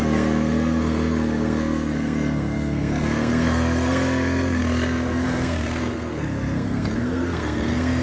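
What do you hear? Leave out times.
Kawasaki Teryx side-by-side's engine running under load while driving a dirt trail. Its pitch holds steady.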